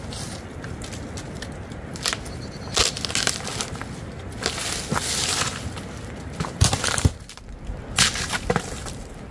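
Dry firewood being snapped and crushed: a handful of sharp cracks and crunches spread over several seconds, the loudest about two and a half seconds in, with a short rustle between them.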